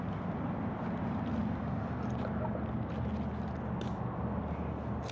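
Steady low outdoor background rumble, with a couple of faint clicks about four and five seconds in.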